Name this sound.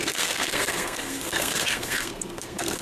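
plastic bag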